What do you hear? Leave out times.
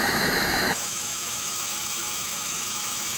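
DeWalt cordless drill running a step bit through sheet-steel cross member, cutting the hole out to 3/8 inch. The drill runs steadily.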